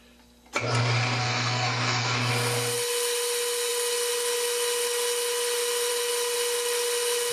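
Metalworking lathe starting up about half a second in and running steadily while a twist drill in the tailstock bores into a very hard steel hex bar. A steady whine sits over the machine noise from about two and a half seconds in until near the end.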